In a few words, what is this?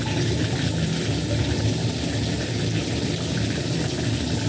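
bathtub faucet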